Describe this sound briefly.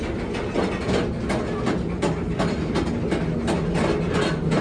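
Mine-ride train cars rolling along the track in a tunnel: a steady rumble with clattering clicks from the wheels.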